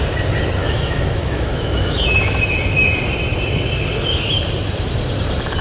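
Small birds singing and chirping with short high whistled notes and slurred phrases over a steady low outdoor rumble.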